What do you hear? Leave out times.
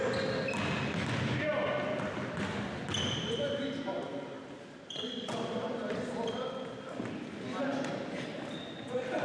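Basketball game on a hardwood gym court: the ball bouncing and thudding on the floor, short high sneaker squeaks, and players' shouts and calls, all echoing in the large hall.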